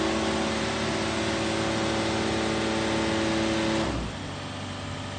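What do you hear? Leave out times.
Engine driving the hydraulics of a Hammar side-loader crane as it lifts a shipping container onto the trailer.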